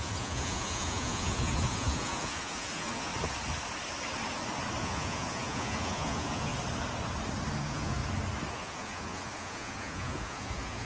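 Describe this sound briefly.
Steady splashing of a sheet of water falling from a stacked-stone water wall into a pool, with an uneven low rumble underneath.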